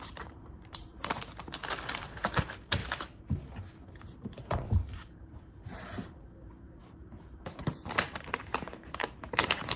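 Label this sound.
handling noise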